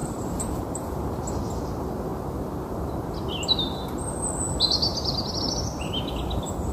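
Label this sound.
songbird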